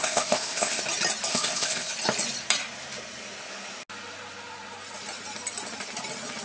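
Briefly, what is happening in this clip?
A metal spoon stirs a cream mixture in a stainless steel pot, scraping and clinking against the pot's base and sides.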